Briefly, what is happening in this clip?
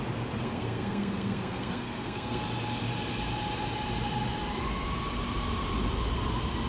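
CSR Zhuzhou AMY electric train slowing to a stop.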